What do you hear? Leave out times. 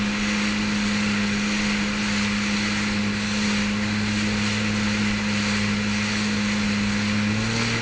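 Jet ski engine running under way with a steady rushing noise of wind and water.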